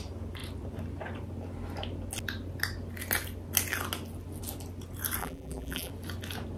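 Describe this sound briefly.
Close-miked mouth sounds of a person chewing a cheese-filled sausage: quiet, scattered wet clicks and smacks.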